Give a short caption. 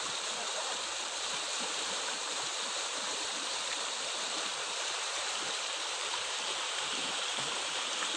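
Swollen rainwater stream rushing and churning as white water past bamboo poles.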